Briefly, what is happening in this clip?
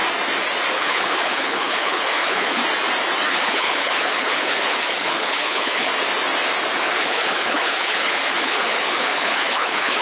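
Shallow river water rushing over and between boulders in small rapids: a steady, even rushing noise.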